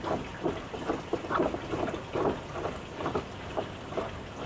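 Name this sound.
pipe fitting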